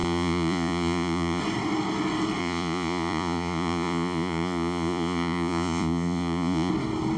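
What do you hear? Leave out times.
Off-road race truck engines running and revving on a dirt short course, their pitch rising and falling as the trucks accelerate and ease off through the corners.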